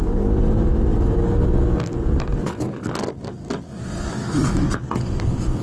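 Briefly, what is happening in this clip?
Car engine and road rumble heard inside the cabin as the car pulls away over a railway level crossing.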